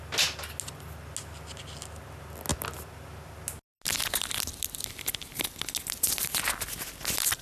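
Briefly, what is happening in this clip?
Handling noise from wired earphones being plugged in and fitted: scattered clicks and rustles.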